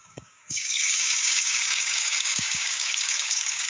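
Hot oil in a frying pan breaks into a loud, steady sizzle a little under a second in, as a spice-and-corn-flour-coated small fish is laid in to shallow-fry. A few light taps come just before.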